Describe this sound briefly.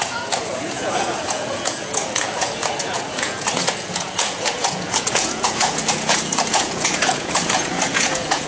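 A horse's hooves clip-clopping on the asphalt as it walks past pulling a carriage, among crowd voices.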